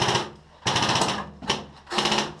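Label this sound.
airsoft gun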